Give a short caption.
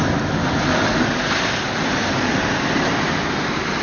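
Sea surf washing against a rocky shore: a steady rushing noise.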